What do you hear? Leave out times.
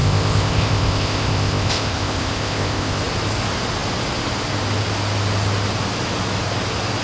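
Steady low mechanical hum throughout.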